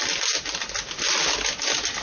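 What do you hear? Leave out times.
Thin plastic 6x9 poly mailer crinkling and rustling in irregular bursts as a folded t-shirt is stuffed into it.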